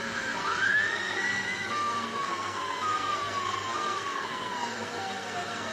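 Messed-up police car siren: one rising whoop about half a second in, then a run of short tones that each slide down in pitch.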